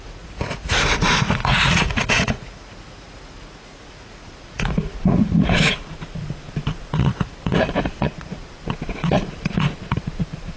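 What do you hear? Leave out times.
Camera handling noise.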